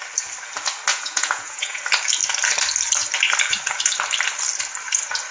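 Batter-coated vegetable pieces deep-frying in hot oil in a wok: a continuous sizzle full of sharp crackling pops as handfuls of coated veggies are dropped in.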